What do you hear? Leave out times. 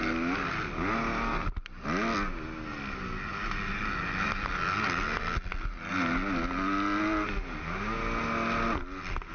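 250-class motocross bike's engine heard from the rider's helmet, revving up and falling off again and again as he accelerates, shifts and rolls off through the track. A steady rushing noise from wind on the helmet camera runs beneath it.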